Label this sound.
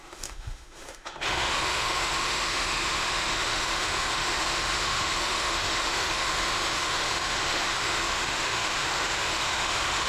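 reciprocating saw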